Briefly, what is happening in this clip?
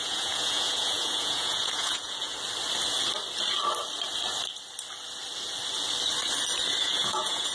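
Hot oil sizzling in a frying pan as breaded, fried bread-chicken pieces are lifted out with a perforated steel skimmer. Scattered clicks and taps of the skimmer against the pan and plate come through it.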